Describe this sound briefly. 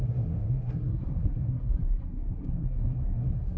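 Car being driven, a steady low rumble of engine and road noise.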